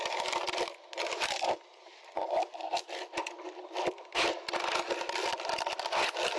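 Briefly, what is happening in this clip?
Cured fiberglass mat crackling and tearing as it is pried and peeled off a wooden stringer form: a dense run of cracks and snaps.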